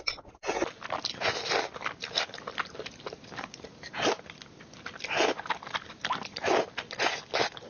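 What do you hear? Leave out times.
Close-miked eating: wet chewing and crunchy bites.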